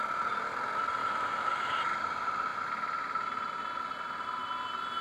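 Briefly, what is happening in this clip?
Motorcycle engine running as the bike rolls slowly through traffic, heard from an on-board camera, with a steady high-pitched whine over it.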